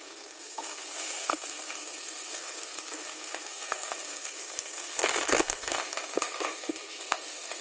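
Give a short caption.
Hot oil sizzling with mustard seeds, green chillies and curry leaves in it, a tadka (tempering) for potato saag, with scattered sharp pops as the seeds splutter.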